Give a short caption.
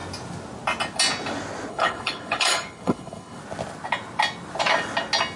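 Irregular metallic clinks and taps of bolts and washers being set by hand into a steel battery tray, a few ringing briefly.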